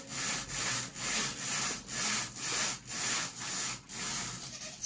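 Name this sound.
rubbing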